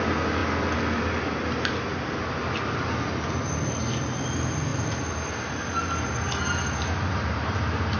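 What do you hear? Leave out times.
A steel spoon clicks lightly a few times against a steel plate and bowl over a steady low background rumble.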